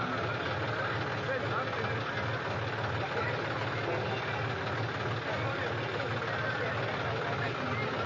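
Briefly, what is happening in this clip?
Tractor engine idling steadily, with people talking around it.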